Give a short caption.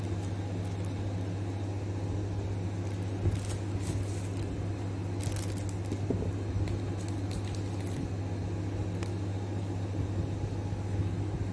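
A steady low hum with scattered light clicks and rustles.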